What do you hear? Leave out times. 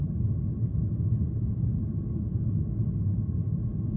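Cabin noise of a Boeing 737-800 in flight, heard inside the cabin from a window seat by the wing: the steady deep rumble of its CFM56-7B turbofan engines and rushing air, with a faint steady whine over it.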